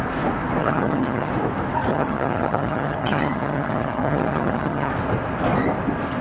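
Electric commuter train running along the line, heard from inside the car: a steady rumble of wheels on rail, with an occasional clack over rail joints.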